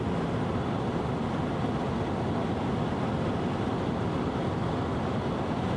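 Steady road and wind noise inside a moving car at speed, a constant low rumble.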